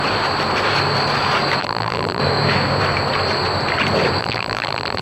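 Steady, high-pitched cricket chorus, with scattered faint clicks and rustles underneath.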